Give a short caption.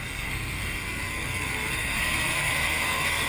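Motorbike riding in traffic: wind buffeting the action camera's microphone over the low running of the bike's engine and the surrounding scooters and cars.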